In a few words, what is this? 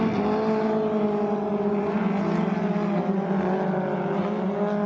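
race car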